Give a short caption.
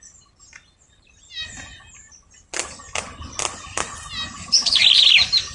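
A nestling bittern's chirps.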